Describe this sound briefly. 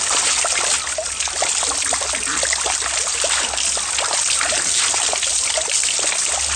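Water running from a spout into a basin of rinsing water, with trickling, dripping and small splashes as bunches of fresh dill are lifted out.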